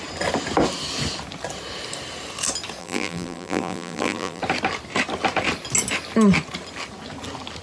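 A crisp bite into a pickled cucumber about a second in, then close-up chewing with a few smaller crunches and mouth clicks.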